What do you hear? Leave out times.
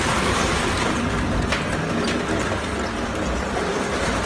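Prewar Lionel O gauge electric toy train running on three-rail tinplate track: a steady rushing rumble of wheels and motor.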